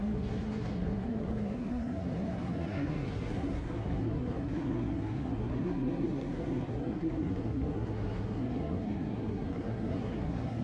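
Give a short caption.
BRP Rotax 900 ACE Turbo snowmobile engine, a turbocharged three-cylinder four-stroke, running under way. Its pitch rises and falls with the throttle.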